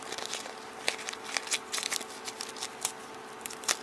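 Hard clear plastic being handled and turned in the hands: a scatter of small sharp clicks and crinkles, with a faint steady hum underneath.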